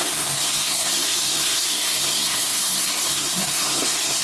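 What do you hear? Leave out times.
Water running from a bathroom sink tap and splashing over a puppy held under the stream.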